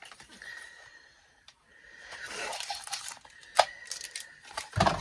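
A small cardboard cosmetics box and its paper packing being handled and torn open by hand. The rustling starts about two seconds in, with a sharp click near four seconds and a louder knock just before the end.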